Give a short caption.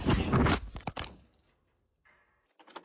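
Loud knocks, rattles and scrapes of things being moved and handled.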